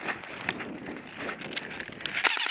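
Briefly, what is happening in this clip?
Running footsteps crunching through dry grass and brush, with a steady rustle of vegetation.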